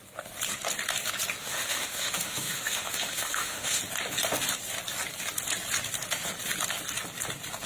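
Spatula stirring a soft, wet cookie dough of creamed butter, sugar and egg in a glass bowl: faint, irregular scraping, squelching and small clicks.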